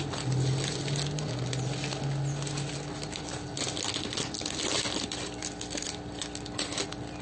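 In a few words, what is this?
plastic bag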